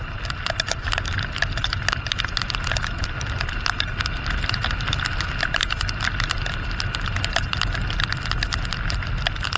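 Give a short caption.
Raindrops tapping on the camera housing in a rapid, irregular patter of sharp ticks. Underneath is a steady low rumble from the moving motorcycle and wind.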